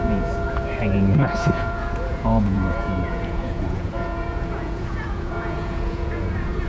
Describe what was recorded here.
Distant bells from the cathedral just across the river and noisy children on bikes. Recorded with a Mix Pre 3 and 2 beyer lavaliers.